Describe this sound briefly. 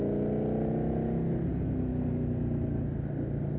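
Victory Hammer 8-Ball motorcycle's V-twin engine heard from the saddle while riding.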